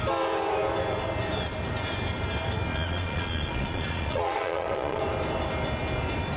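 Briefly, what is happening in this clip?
Horn of an approaching Amtrak San Joaquin train sounding a chord in long, long, short, long blasts.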